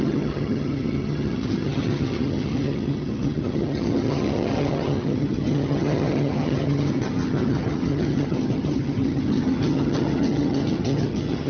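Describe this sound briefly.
Freight train of tank wagons and hopper wagons rolling past close by: a steady rumble of wheels on the rails with a continuous clatter, no locomotive horn.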